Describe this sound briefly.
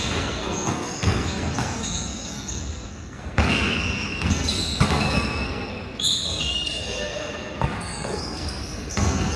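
Basketball being bounced and dribbled on a hardwood gym floor, with frequent short, high squeaks from players' sneakers on the court.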